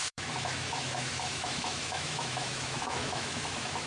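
A wooden spatula stirring onions and chillies in a kadai, scraping the pan in regular strokes about four a second, over the sizzle of the frying mix with water just added.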